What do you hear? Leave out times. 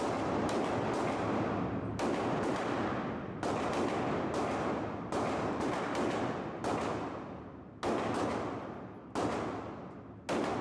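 Handgun shots echoing in an indoor shooting range.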